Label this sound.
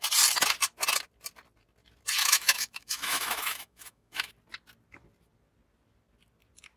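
polystyrene foam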